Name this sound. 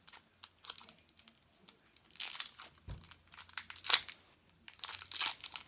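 candy wrapper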